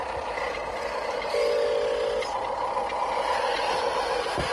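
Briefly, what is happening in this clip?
RC model excavator's electric motors and gearboxes whining in starts and stops as the boom and bucket move.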